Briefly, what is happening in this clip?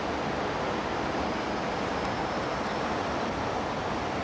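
An MTR C-Train, a Chinese-built metro train, running along elevated track, heard as a steady, even noise blended with road traffic, with no distinct peaks.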